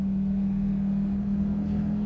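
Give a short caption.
Lamborghini engine heard inside the cabin, running at steady revs as a constant drone while the car cruises at about 35 mph.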